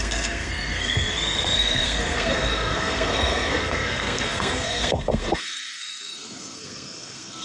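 Tefal X-Force Flex cordless stick vacuum running over a wooden floor, with a whine that rises in pitch near the start and then holds steady. A few sharp knocks come about four and a half seconds in, after which the low rumble suddenly drops away.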